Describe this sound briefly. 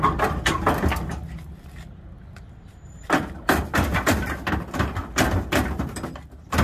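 Heavy chrome rear bumper of a 1967 Chevrolet Impala being wrenched and shaken by hand, metal clunking and scraping in several bouts.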